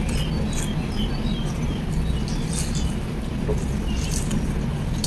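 Close-miked chewing of glutinous rice and beef serundeng, with small wet mouth clicks and smacks scattered through, over a steady low hum.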